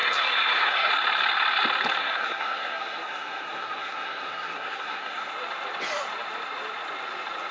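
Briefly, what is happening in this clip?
Sound-fitted model Class 37 diesel locomotive playing its engine sound through a small on-board speaker.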